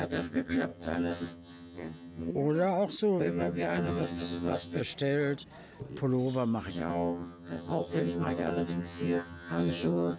Slavi talks with Lilo (78) … "this is my ideal place to be, almost like home… I enjoy to knit here… I enjoy being among the young mums and children.."
the recording was produced during a three weeks media training for women in a series of events at African Tide during the annual celebration of International Women’s Day.